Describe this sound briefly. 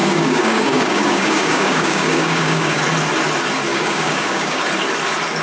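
The twin brushless motors of a converted toy RC speedboat run while the boat is tethered in a bathtub, its propeller churning the water.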